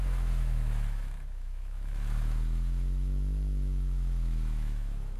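Car-audio subwoofers playing a bass-heavy track at very high volume inside the cabin, concentrated around the system's 30–50 Hz peak: a deep, steady low bass note with higher bass tones sliding up and down above it.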